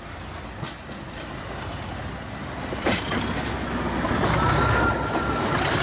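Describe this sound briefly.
A pair of English Electric Class 37 diesel locomotives with a test train passing close by. The leading loco's engine grows louder as it approaches and goes past.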